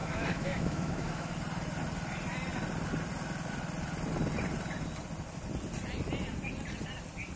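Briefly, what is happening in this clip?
Vehicle engine running steadily as it moves along a road, with indistinct voices over it.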